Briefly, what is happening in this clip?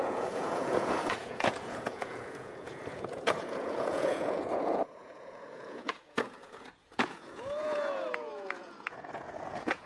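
Skateboard wheels rolling over rough street pavement, a steady gritty roll broken by repeated sharp wooden clacks of tail pops, flips and landings.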